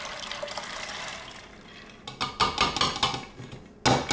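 Soaked split peas and water pouring from a stainless steel bowl into a stainless steel pot for about the first second and a half, then a spatula scraping and tapping against the metal bowl in quick clicks and knocks, with a louder knock near the end.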